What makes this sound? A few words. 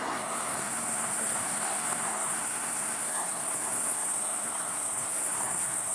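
cricket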